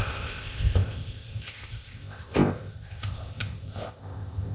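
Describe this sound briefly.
Manual chiropractic adjustment.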